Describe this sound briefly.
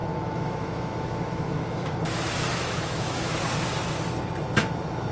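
Baking-kitchen handling sounds over a steady thin whine.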